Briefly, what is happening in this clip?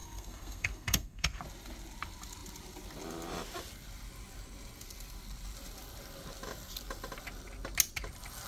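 Märklin Z-scale model locomotive running on its track.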